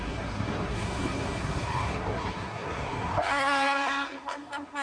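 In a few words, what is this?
train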